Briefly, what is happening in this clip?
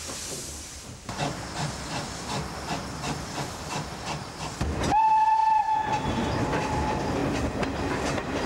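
Peckett industrial steam tank engine hissing steam.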